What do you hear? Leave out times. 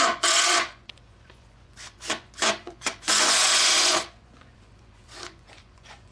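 Makita 18V cordless impact driver driving wood screws into wooden corner blocks. It runs in about seven bursts with pauses between.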